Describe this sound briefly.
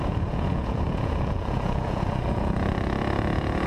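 Four-stroke single-cylinder clone kart engine racing at full throttle, heard from on board.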